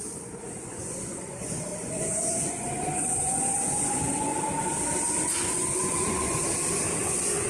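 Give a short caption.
Tobu 9000-series electric train pulling out and accelerating. Its motors whine in tones that rise steadily in pitch over the rumble and clatter of the wheels on the rails, which grows louder as it speeds up.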